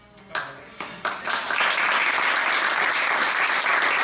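A roomful of dinner guests applauding: a few scattered claps about half a second in, building within a second or so into full, steady applause.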